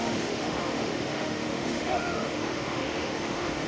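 Football stadium crowd during a play: many spectators talking and calling out at once, with no single voice standing out. A steady low hum runs underneath.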